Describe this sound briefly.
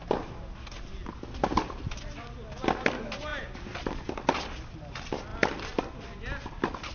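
Footsteps on a paved walkway mixed with the sharp pops of tennis balls being struck on nearby clay courts, irregular and scattered throughout, with voices in the background.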